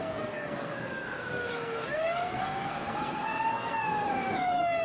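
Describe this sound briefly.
Fire engine's siren on a slow wail, two long cycles of rising quickly and falling slowly.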